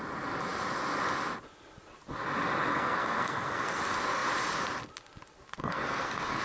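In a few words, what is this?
campfire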